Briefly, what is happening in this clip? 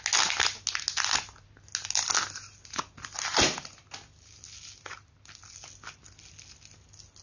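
Thin plastic wrappers crinkling and tearing as soft modelling clay is peeled out of them, in scattered bursts with quiet gaps between.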